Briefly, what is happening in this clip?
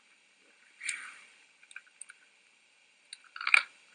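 Red deer chewing and crunching feed.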